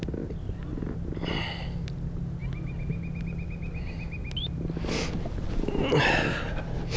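Steady low hum of the kayak's electric trolling motor, after the call to slow the kayak down. About two and a half seconds in comes a short high trill of rapid ticks ending in an upward chirp, and in the second half there are several bursts of rustling and handling noise.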